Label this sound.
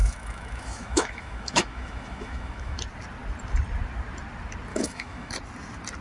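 wind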